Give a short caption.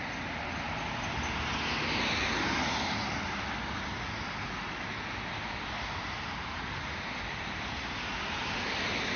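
Road traffic: cars passing by over a steady low rumble.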